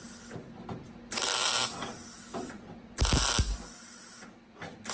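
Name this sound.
welder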